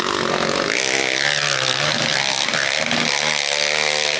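Trail motorcycle engine revving hard, its pitch rising and falling again and again as the throttle is worked on a steep dirt hill climb.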